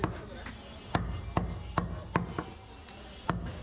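A heavy butcher's knife chops goat meat on a round wooden chopping block. It makes a run of sharp chops, roughly two a second and unevenly spaced, with a short pause about three seconds in.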